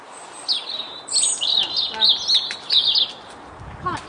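Small birds singing, with a quick run of high, rapid chirps from about a second in until past three seconds.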